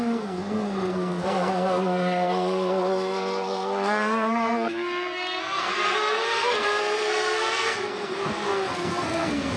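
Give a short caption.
Hillclimb racing cars, a closed GT car and open sports prototypes, accelerating uphill in succession, their engines revving up and dropping back through gear changes.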